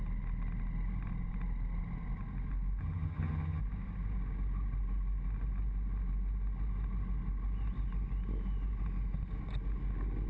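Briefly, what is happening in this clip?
Honda CBR1000RR's inline-four engine running at low revs, heard close from the fuel tank, with a steady low hum.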